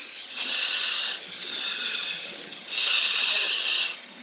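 Two hissing swishes from aikido practitioners working through a throw on the mats, the second louder and about a second long, starting about three seconds in.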